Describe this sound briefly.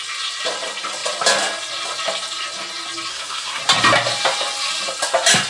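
A hot pot of sautéed aromatics sizzling and hissing as water is added, with a few sharp knocks of cookware.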